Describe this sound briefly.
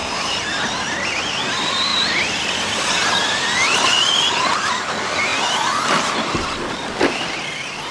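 Several 1/10-scale electric 2WD short course RC trucks racing, their motors whining in overlapping glides that rise and fall in pitch with the throttle. Occasional sharp knocks come through as well.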